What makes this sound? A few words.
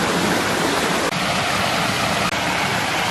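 stream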